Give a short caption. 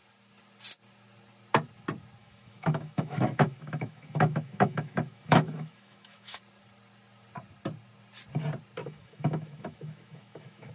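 Tools and wood being handled.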